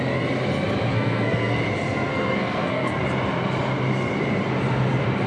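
Electric motor and propeller of a large lightweight RC Fokker Dr.I triplane model in flight: a steady whine that rises and falls slightly in pitch over a low hum.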